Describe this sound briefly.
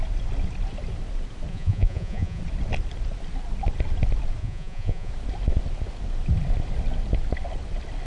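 Muffled underwater sound picked up through a diving camera's housing.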